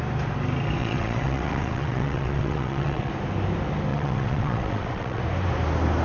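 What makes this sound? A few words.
traffic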